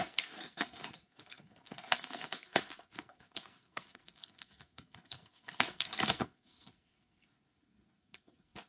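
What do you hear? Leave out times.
Clear plastic toy packaging being pried and torn open by hand.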